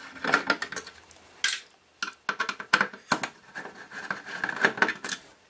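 Screwdriver turning out the screws that hold a circuit board, making a run of small metallic clicks and scrapes as the tool works against the screws and board.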